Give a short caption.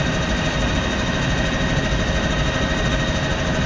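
Bell helicopter in flight, heard from inside the cabin: steady rotor and engine noise with a constant high whine over a low rumble.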